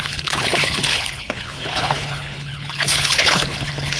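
Water splashing and sloshing around a kayak in two spells, over a steady low hum that stops near the end.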